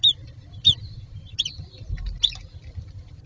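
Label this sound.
bird chicks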